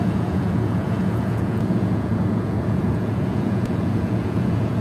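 Steady low background rumble with a hum, unchanging throughout.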